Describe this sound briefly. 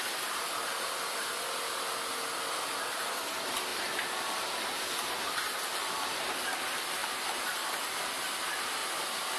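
Steady din of a garment factory floor with many industrial sewing machines running.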